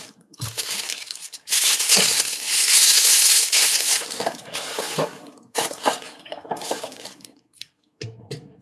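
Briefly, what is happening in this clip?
Plastic packaging, bubble wrap and film, crinkling and rustling as it is handled and pulled away, in several long bouts.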